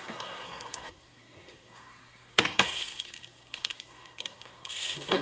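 A steady hiss that cuts off about a second in, then a heavy enamelled cast-iron pot set down with a sharp clank on a glass-top electric range about two and a half seconds in. Smaller knocks and a clatter of utensils follow near the end.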